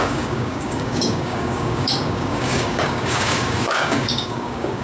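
Hands working among artificial Christmas tree branches, string lights and ornaments: irregular rustling and small clicks, with two sharper knocks, one at the start and one about four seconds in.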